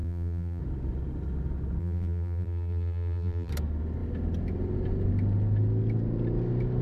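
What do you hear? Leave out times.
A car's engine and road rumble, heard inside the cabin.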